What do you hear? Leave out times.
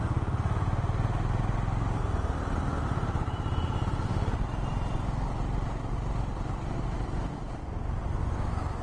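Honda CB350's single-cylinder engine running steadily as the motorcycle is ridden, with other road traffic around it.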